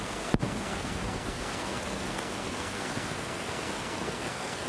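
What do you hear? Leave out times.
Distant aerial firework shells bursting.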